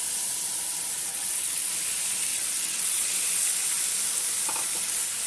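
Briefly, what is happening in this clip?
Chopped tomatoes frying in hot oil with onions in a metal kadai: a steady sizzle while a spatula stirs and scrapes the pan.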